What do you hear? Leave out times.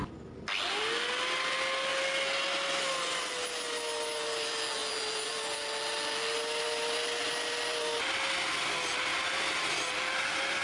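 Angle grinder fitted with a flap disc grinding the steel blade of a hand-forged meat cleaver. A few clicks as the disc is fitted.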